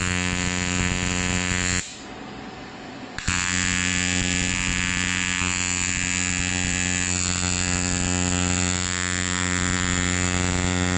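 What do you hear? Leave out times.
AC TIG welding arc on an aluminium bike frame, buzzing steadily as he lays the welds.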